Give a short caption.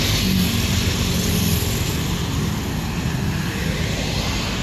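Road traffic: cars and motorcycles passing one after another, each swelling and fading, over a steady low rumble.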